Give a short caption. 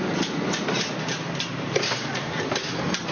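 Hand-lever bench shear cutting a steel sheet into a disc in short bites: a quick run of sharp metallic clicks. A steady engine hum runs underneath.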